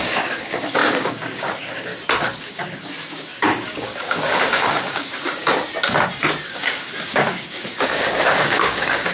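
Cardboard firework tubes clattering and knocking as they are stacked and pressed into place by hand, a quick irregular run of light knocks.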